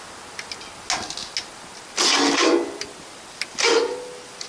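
Sharp clicks and two louder metallic clanks, the second ringing briefly, as the 1963 Gravely LI walk-behind tractor's controls are worked for an electric start. The engine neither cranks nor runs, because the start button is not pushed in far enough.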